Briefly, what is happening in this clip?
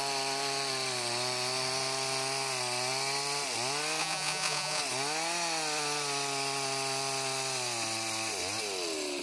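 Petrol chainsaw ripping lengthwise through a small but very hard log. The engine note wavers up and down as the bar bogs and recovers in the cut.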